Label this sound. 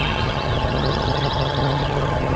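coyote call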